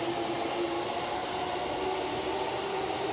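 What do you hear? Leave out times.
JR East E233 series electric commuter train pulling out of the platform, its traction motors giving a steady whine of several tones over the rumble of wheels on rail.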